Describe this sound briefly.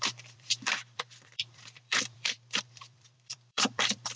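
A tarot deck being shuffled by hand.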